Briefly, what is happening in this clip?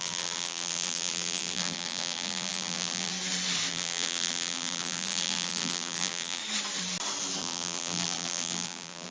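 Electric drill spinning a wire brush wheel against dry tree-stump bark: a steady motor whine that sags in pitch each time the brush is pressed into the wood.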